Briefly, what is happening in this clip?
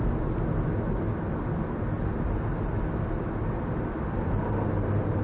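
Steady road and engine noise inside a moving car's cabin, picked up by a dash camera: low tyre rumble and a hum.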